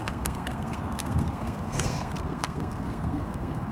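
A horse cantering on soft dirt and grass, its hooves thudding, moving past and away. The sharp hoof strikes come thick for the first two and a half seconds, then thin out.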